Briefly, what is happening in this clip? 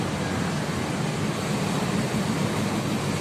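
Steady city street ambience: a continuous hum of distant traffic with no distinct events.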